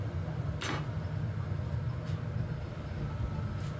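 Steady low roar of a gas-fired glassblowing furnace or glory hole burner. A sharp metal clink comes about a second in, with fainter ticks later.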